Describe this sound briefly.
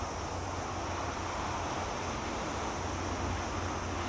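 Steady low rumble of distant vehicles.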